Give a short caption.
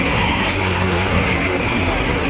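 Steady wind rush on the microphone mixed with road and engine noise from a vehicle travelling at speed on a highway.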